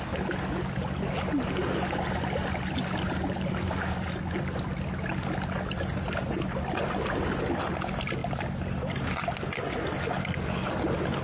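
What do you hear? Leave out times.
Shallow seawater sloshing and splashing around legs and hands wading among shore rocks.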